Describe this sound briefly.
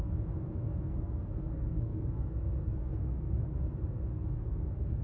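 Steady low rumble of tyres and engine heard inside a car's cabin at highway speed, with a faint steady hum.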